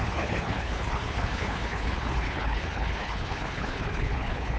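Steady noise of busy multi-lane road traffic: the tyres and engines of many passing cars blend into one continuous wash, heaviest in the low rumble.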